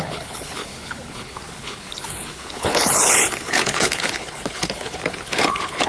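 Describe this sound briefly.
Chewing a mouthful of cereal.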